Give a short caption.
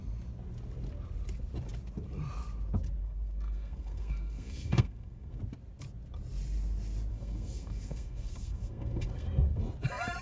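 Low, steady rumble of a vehicle crawling over rutted snow, heard from inside the cabin. A few knocks come from the bumpy road.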